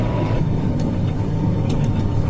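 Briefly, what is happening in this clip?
Steady low hum of a John Deere machine's engine heard from inside the cab.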